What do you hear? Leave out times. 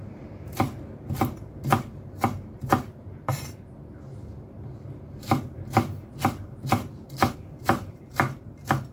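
Kitchen knife chopping green chilies on a cutting board.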